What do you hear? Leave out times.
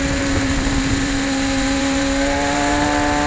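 Sport motorcycle engine running hard, heard from the bike's own onboard camera over steady wind rush.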